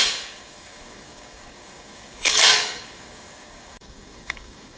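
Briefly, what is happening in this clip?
Three PCP air rifle shots, each a sharp crack with a short decaying tail.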